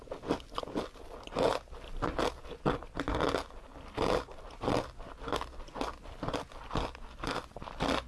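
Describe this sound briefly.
Teeth crunching and chewing chunks of powder-coated ice, a dense run of sharp crackles as the ice breaks in the mouth.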